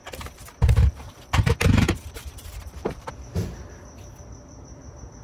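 Plastic cable duct being pressed into place by hand on a door frame: small clicks and taps, two loud knocks about one and two seconds in, and a smaller knock a little later.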